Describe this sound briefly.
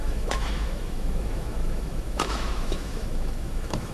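Badminton rally.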